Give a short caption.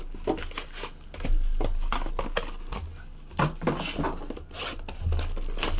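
Sealed trading-card boxes being torn open by hand: cardboard and wrapper tearing and crinkling, with scattered knocks as boxes and packs are handled on the table.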